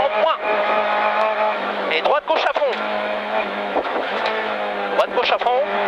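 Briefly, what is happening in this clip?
Renault Clio Ragnotti N3 rally car's engine heard from inside the cabin, driven flat out. The revs climb and drop again and again.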